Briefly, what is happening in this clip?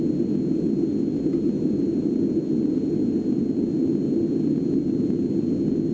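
A steady low rumble from a documentary film's soundtrack, played over loudspeakers in a room.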